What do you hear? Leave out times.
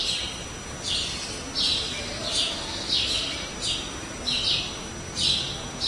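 A bird chirping over and over.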